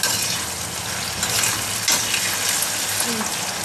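Chili, tomato and squid sambal sizzling in a stainless steel frying pan as it is stirred, with two sharp knocks of the utensil against the pan: one about a third of half a second in and a louder one halfway through.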